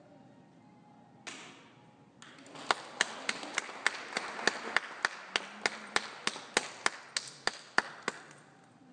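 Audience applauding, with one person clapping close by, loud and even at about three to four claps a second, over the general applause. A brief burst of noise comes just before it, about a second in.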